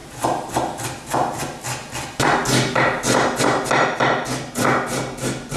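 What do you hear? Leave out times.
Chef's knife chopping ginger on a wooden cutting board: quick runs of knocks against the board, broken by short pauses.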